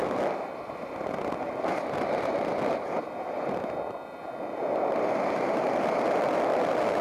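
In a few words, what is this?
wind noise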